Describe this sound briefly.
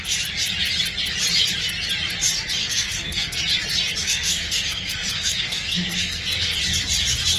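A flock of aviary birds chirping and calling continuously, many short overlapping chirps with no pause.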